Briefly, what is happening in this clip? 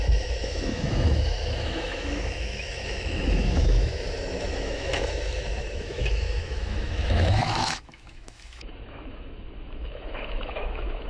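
Underwater sound in a canal.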